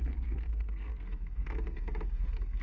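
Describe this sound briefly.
ATV engine running as the quad rides a rough trail.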